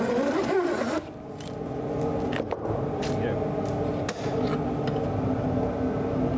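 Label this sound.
hand plane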